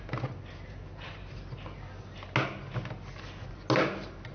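Plastic filter assembly of a robot vacuum's dust box being pressed and snapped back into place: a few sharp plastic clicks and knocks, the loudest about two and a half and four seconds in.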